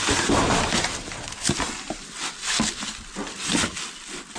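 Cardboard boxes being unpacked by hand: a plastic bag rustling and small cardboard boxes knocking and scraping against the carton. The sound comes as a handful of short knocks with rustling between them, the loudest right at the start.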